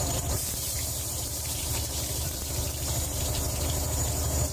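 Garlic sizzling in hot oil in an aluminium pot, a steady hiss, over the steady low drone of a boat's engine.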